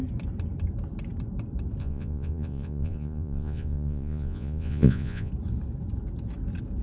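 Light crinkling and clicking of fast-food packaging and a sauce packet being handled, with one sharper knock about five seconds in.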